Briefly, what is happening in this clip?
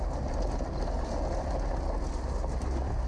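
Ford Bronco's rear tyre rolling over a loose gravel and rock track close to the microphone: a dense crunching and rattle of stones over a low rumble.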